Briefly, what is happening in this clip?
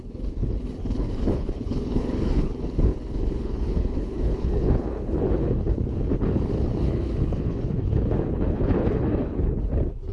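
Yamaha Grizzly 700 quad's single-cylinder engine running under way, mixed with heavy wind buffeting on the microphone.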